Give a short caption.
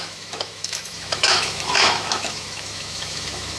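Cubed potatoes sizzling as they fry in oil in a covered kadai.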